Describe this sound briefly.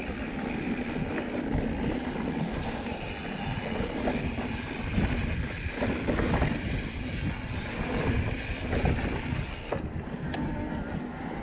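Mountain bike being ridden along a dirt trail: steady tyre and wind noise on the rider's camera.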